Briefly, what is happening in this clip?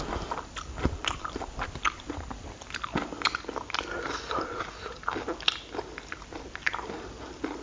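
Close-miked eating of raw shrimp: continuous biting and chewing with many irregular crunches.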